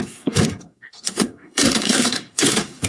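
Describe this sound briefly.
Manual typewriter typing: quick runs of sharp key and type-bar strikes against the platen, broken by short pauses.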